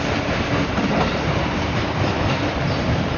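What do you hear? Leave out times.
Seibu Tamagawa Line electric commuter train moving along the station platform, its wheels clattering over the rail joints.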